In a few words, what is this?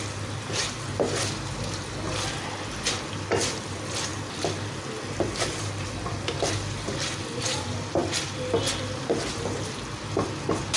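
frying food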